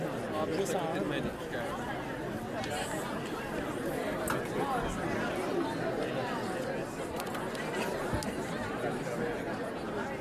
Montreal: Théâtre du Nouveau Monde - Théâtre du Nouveau Monde
equipment used: Ipod Nano with Belkin Interface
Entering the Theatre du Nouveau Monde for a presentation of Le Dragon Bleu by Robert Lepage
QC, Canada, 20 May 2009